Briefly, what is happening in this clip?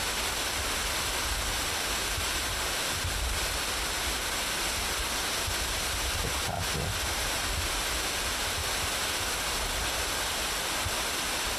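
Waterfall rushing: a steady, even hiss of falling water.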